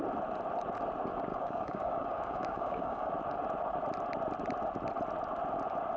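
Underwater ambience over a coral reef as picked up by a camera underwater: a steady, muffled rushing noise with scattered faint clicks.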